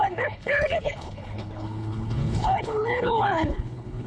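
Excited shouting from a person urging on dogs during a rat chase, with a long, high-pitched call about three seconds in, over the steady low hum of a vehicle engine.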